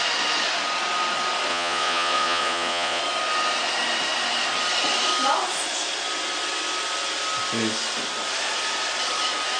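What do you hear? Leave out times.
iRobot Roomba robot vacuum running on a tiled floor.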